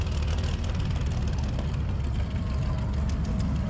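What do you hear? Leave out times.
Drag race car engine idling loudly and steadily.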